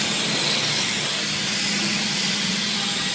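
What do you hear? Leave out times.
Electric motor of a counter-steer RC drift car whining, its pitch rising and falling as the throttle is eased on and off, over a steady hiss.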